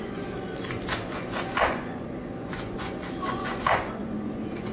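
Knife chopping an onion on a plastic cutting board: a few sharp strikes of the blade on the board, the two loudest about two seconds apart, with lighter cuts between.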